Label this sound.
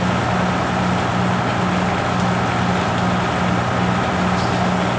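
fire truck engine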